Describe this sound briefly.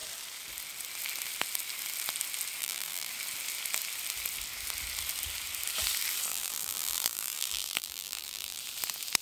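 Steak sizzling in oil on a flat iron skillet over an open wood fire.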